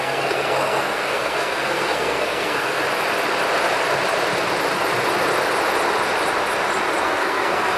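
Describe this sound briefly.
Model railway train running along the track: a steady rolling rumble of the coaches' wheels on the rails.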